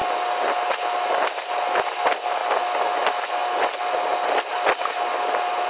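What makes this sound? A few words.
machinery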